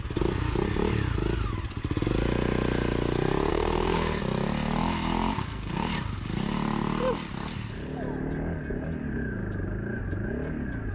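Single-cylinder Honda CRF dirt bike engine revving up and down unevenly as the bike is ridden over the rocks of a creek bed.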